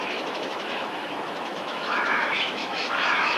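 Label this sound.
bird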